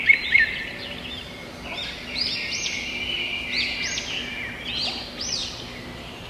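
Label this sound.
bird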